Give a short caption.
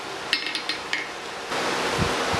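Hammer striking a red-hot metal ring on the anvil horn: scattered clusters of light, sharp taps, some leaving a short metallic ring, over a steady rushing noise.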